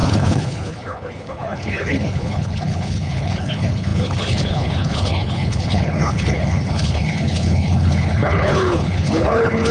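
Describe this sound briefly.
Drag car engine running close by, a steady loud low rumble, with people talking.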